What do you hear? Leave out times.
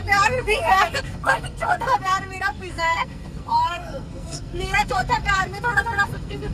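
A woman talking continuously over the steady low rumble of a car cabin on the move.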